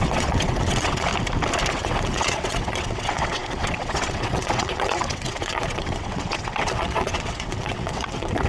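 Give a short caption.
Mountain bike riding fast down a rough dirt singletrack.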